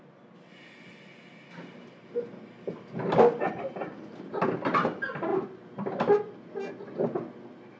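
Cabin sound of a JR Kyushu 415-1500 series electric train moving off slowly. A steady low rumble gives way, about one and a half seconds in, to a run of irregular sharp knocks and clatters from the running gear.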